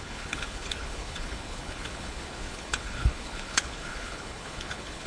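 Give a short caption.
Paintball markers firing in the distance: four or five sharp, faint pops at irregular intervals.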